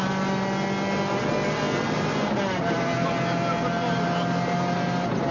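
Renault Clio Williams rally car's 2.0-litre four-cylinder engine heard from inside the cabin, running at steady revs along a straight. Its pitch drops a little about a second in and falls away just before the end.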